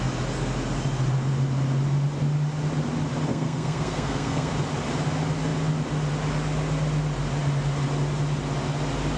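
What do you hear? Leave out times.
Engine of a tour vehicle pulling a cave tram, running steadily with a low hum whose pitch steps up and down a few times as its speed changes.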